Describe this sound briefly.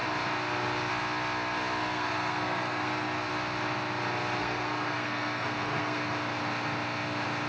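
Steady mechanical whirring hum with several held tones, from construction machinery working upstairs.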